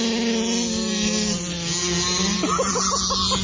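Two-stroke petrol engines of 1/5-scale HPI Baja RC cars (5T desert truck and 5B buggy) held at high revs under full throttle after a launch, a steady high-pitched buzz that eases slightly about one and a half seconds in.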